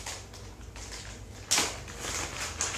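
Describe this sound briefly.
Clear plastic packaging bag crinkling and rustling in the hands as a strap is taken out of it.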